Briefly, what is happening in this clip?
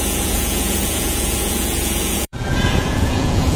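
Electric passenger train rolling slowly along the platform, a steady rumble and hiss of wheels on rail.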